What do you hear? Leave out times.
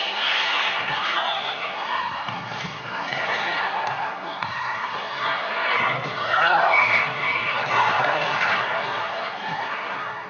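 Youth volleyball rally on a hardwood gym court: the ball is struck and bounces on the floor, with players and spectators repeatedly shouting and cheering in a large echoing hall.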